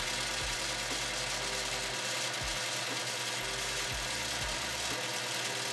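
South Bend metal lathe running with its power feed engaged, a steady mechanical whir from the spindle drive and feed gearing.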